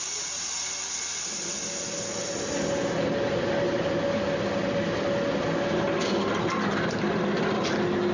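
Sawmill machinery running with a steady hum and hiss, getting fuller and louder about one and a half seconds in. Several sharp knocks come near the end.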